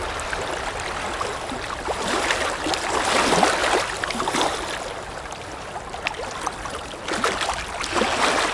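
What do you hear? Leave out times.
Small waves sloshing and gurgling around a camera at the waterline, coming in uneven surges with little splashy ticks.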